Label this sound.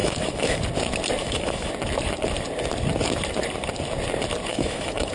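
footsteps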